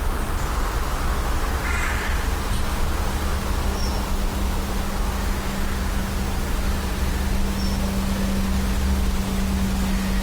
Abergavenny, UK - Garden Birds first thing in the morning
Recorded with LOM Mikro USI's, and a Sony PCM-A10.